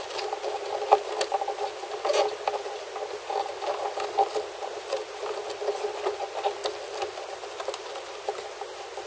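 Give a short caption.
Rustling and scraping of a plastic cowl trim piece being worked into place by hand, with a few sharp clicks of plastic against plastic.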